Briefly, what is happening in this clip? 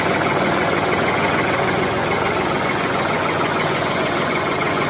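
Tractor engine running steadily.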